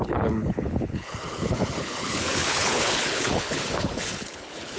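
Shallow seawater splashing around a hand holding a small turbot under the surface to revive it. About two and a half seconds in, a small wave washes in with a hiss that fades away, over wind on the microphone.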